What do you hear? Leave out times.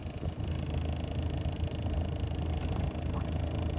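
Steady low hum of a car cabin, with scattered small crinkles and clicks as a plastic sauce packet is handled and squeezed.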